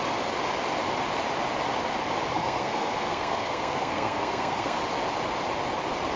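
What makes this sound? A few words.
ambient noise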